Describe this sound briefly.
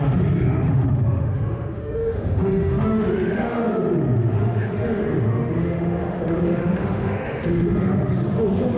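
A basketball bouncing on a hardwood gym court during play, with sharp thuds and short high squeaks, under constant voices of players and onlookers echoing in a large hall.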